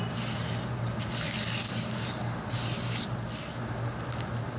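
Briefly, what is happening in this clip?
Silicone spatula mashing and scraping thick yogurt with sugar against a glass bowl.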